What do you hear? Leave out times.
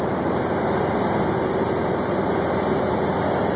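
Light aircraft's piston engine and propeller running steadily in flight, a constant drone heard inside the cabin.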